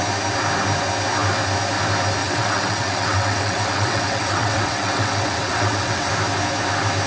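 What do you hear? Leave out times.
Hotpoint WF250 front-loading washing machine spinning on its Acrylics program.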